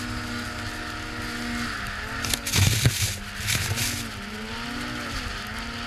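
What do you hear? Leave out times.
Ski-Doo 800 snowmobile's two-stroke twin engine running under steady throttle.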